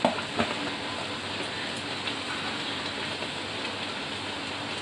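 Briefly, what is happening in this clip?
Semolina cooking in hot water in a metal kadai, bubbling and sizzling steadily.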